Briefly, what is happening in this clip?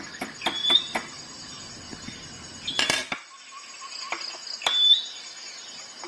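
Insects chirring steadily in a high, pulsing band.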